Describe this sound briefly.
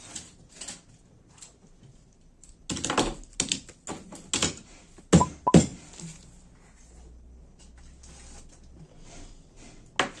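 Small die-cast toy cars being set down and moved on a plastic-covered tabletop: irregular clacks and knocks, in a few quick clusters.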